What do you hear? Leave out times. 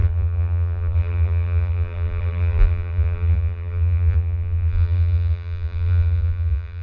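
Wind buffeting the microphone of a camera on a moving bicycle, a heavy steady rumble, with road and tyre hiss under it on a wet road.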